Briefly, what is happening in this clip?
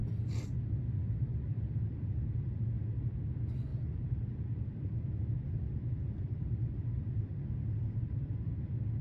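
Steady low roar of a Boeing 787 cabin in flight: engine and airflow noise heard from a window seat.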